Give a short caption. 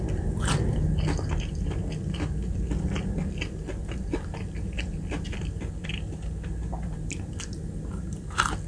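Close-miked chewing of a crispy breaded fried chicken nugget: many crunches of the batter.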